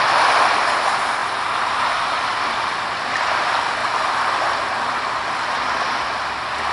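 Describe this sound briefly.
Ocean surf.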